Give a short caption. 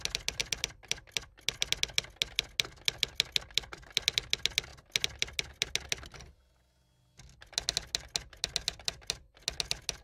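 Typewriter keys clacking in quick runs of strikes.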